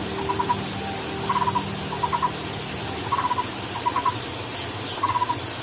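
Barbet calling: pairs of short, rapid rattling notes, repeated about every two seconds.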